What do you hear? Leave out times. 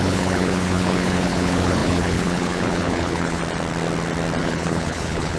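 RC aerobatic plane's propeller and motor drone, heard from on board behind the prop with wind rushing over the microphone.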